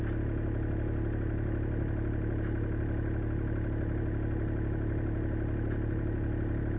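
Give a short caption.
Caterpillar excavator's diesel engine running steadily, heard up close beside its hydraulic control valve bank, with a low hum and a few faint ticks.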